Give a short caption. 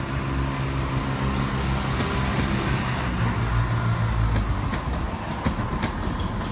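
ScotRail Class 170 Turbostar diesel multiple unit pulling out and passing close.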